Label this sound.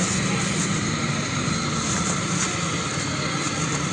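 traffic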